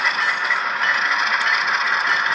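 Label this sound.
model train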